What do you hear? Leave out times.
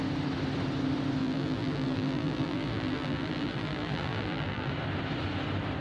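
BS-1000 copper cable granulator and separator plant running: a loud, steady mechanical drone with a constant low hum.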